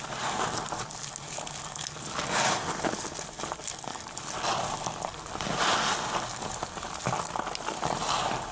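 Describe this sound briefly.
Dry, crumbled soap pieces crushed and rubbed between the fingers.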